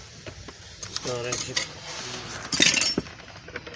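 Sharp metallic clinks and taps of a screwdriver and hand tools against car interior fittings, several in a row with the loudest cluster a little under three seconds in. A voice says a word or two briefly.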